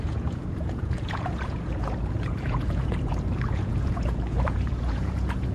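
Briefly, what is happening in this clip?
Small waves lapping and splashing against rocks at the water's edge.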